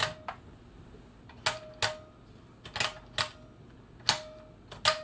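Buttonhole selector dial of a Bernina 1000 Designer sewing machine being turned by hand, clicking through its positions: sharp clicks, mostly in pairs about every second and a bit, each with a short metallic ring. The dial now turns freely, its linked stitch-width mechanism freed up with penetrating oil after being seized.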